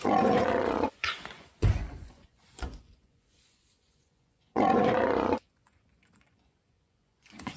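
Two loud, drawn-out cries about four and a half seconds apart, each just under a second long, with a dull thump a second after the first and faint light pattering near the end.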